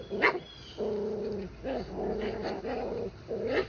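Month-old Icelandic Sheepdog puppies yipping and whining: a string of short pitched cries about half a second each, with a sharper yip near the start and another near the end.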